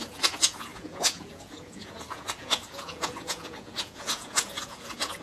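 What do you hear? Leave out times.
Close-miked chewing and wet mouth sounds of someone eating, with frequent sharp smacks and clicks.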